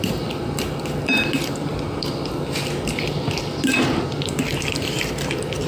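Metal fork mashing ripe bananas in a bowl: soft squishing with scattered sharp clinks of the fork against the bowl, the loudest about a second in and again about three and a half seconds in.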